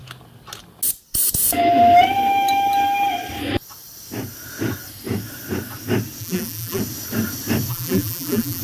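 Compressed air hissing through a leaking brass steam-whistle push valve on a workshop airline. About one and a half seconds in, a loud rush of air carries a whistling tone for some two seconds, then settles into a steady hiss with soft rapid ticks, about four a second. The air escaping past the valve is blowing a soap bubble: the valve is leaking, which the owner suspects is scale or the ball not seating.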